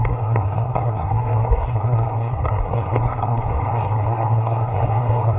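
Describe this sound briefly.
Bicycle riding along a concrete sidewalk, picked up by a handlebar-mounted GoPro Hero 4: a loud, steady rumble of tyre and handlebar vibration, with a few light knocks.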